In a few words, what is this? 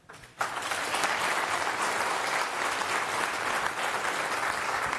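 applause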